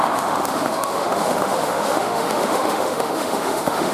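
An audience applauding: a steady patter of many hands clapping, with some voices underneath.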